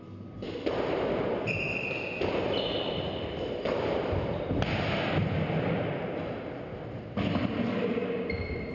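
Squash rally: about seven sharp smacks of the ball off the rackets and walls, each ringing out in the court's echo, with a few short high squeaks of shoes on the wooden floor.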